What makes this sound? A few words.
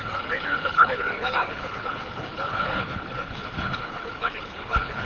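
voices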